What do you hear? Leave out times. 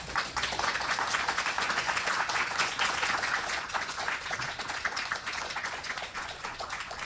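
Audience applauding.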